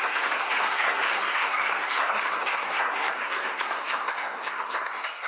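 Audience applauding, many hands clapping at once, gradually fading over the last couple of seconds.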